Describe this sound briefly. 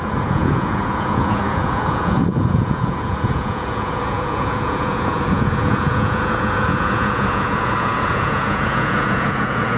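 A classic Pontiac GTO convertible driving slowly past, its engine running steadily, with a steady hiss of outdoor noise around it.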